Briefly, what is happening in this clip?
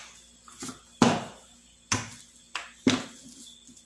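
A wooden rolling pin knocking and rolling against an oilcloth-covered table as a small ball of bread dough is rolled flat.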